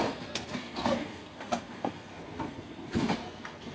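Passenger train of red-and-grey LHB coaches rolling past on its departure, with a steady rumble of wheels on rail and irregular sharp knocks as the wheels clack over rail joints.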